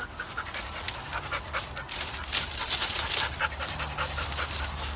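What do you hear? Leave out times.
Kars shepherd dog panting as it goes at a tree stump inside dry brush.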